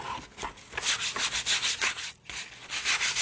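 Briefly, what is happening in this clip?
Sandpaper rubbed by hand over a rusty metal bicycle part in quick, regular back-and-forth strokes, after a quieter stretch of light clicks and knocks from metal parts being handled.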